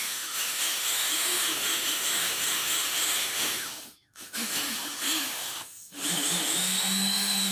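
Electric drill with a Forstner bit boring flat-bottomed holes into plywood, the motor pitch dipping and recovering as the bit bites. Two runs, the first stopping about four seconds in, with a brief blip before the second starts.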